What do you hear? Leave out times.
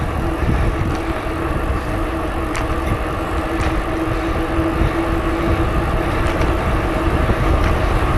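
Bicycle rolling along a trail.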